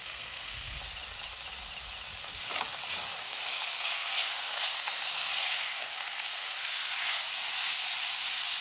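Grated vegetables frying in hot oil in a pan, sizzling steadily, the sizzle growing louder about two and a half seconds in.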